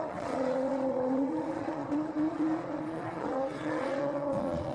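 Drift cars, among them a Nissan Skyline and a Nissan 350Z, sliding sideways in tandem: engines held at high revs with a wavering note that dips and rises, over the hiss and squeal of tyres spinning into smoke.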